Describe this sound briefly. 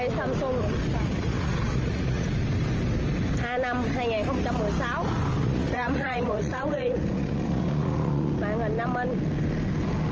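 A man's voice speaking in short, scattered phrases over a loud, constant low hum.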